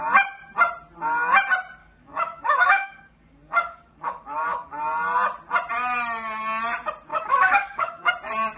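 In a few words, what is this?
goose call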